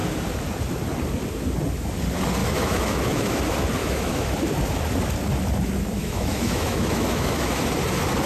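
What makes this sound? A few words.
wind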